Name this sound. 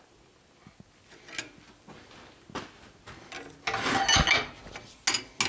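hammer on anvil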